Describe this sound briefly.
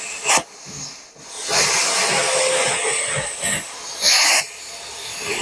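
Bestarc BTC500DP 50-amp plasma cutter cutting a thin steel barrel: a loud, rough hiss of the plasma arc and its compressed air. The hiss drops away briefly several times and comes back.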